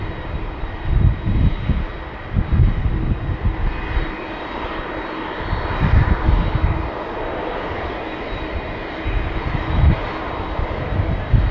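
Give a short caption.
Airbus A319CJ's twin CFM56 turbofans running at taxi power as the jet turns on the runway: a steady engine whine with a few held tones over a gusty low rumble.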